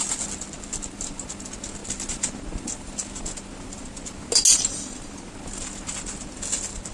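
Sesame seeds sprinkled by hand, pattering onto pide dough and the baking tray as a run of faint light ticks, with one sharper click about four seconds in.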